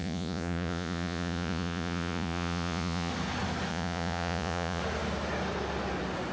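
Heavy diesel engine of a vintage truck tractor running steadily at low speed as it rolls slowly on gravel, a steady low hum.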